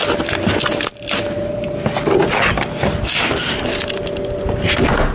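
Footsteps and handling noise on a handheld camera: clothing rubbing over the microphone, with scattered clicks and knocks.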